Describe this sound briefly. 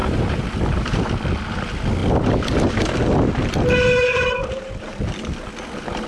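Mountain bike rolling over a wet, muddy trail: a steady rumble and rattle of tyres and frame.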